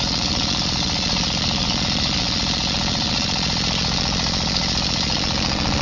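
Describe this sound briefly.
Single-cylinder stationary diesel engine running at a steady, rapid beat, driving a large belt-driven circular saw blade.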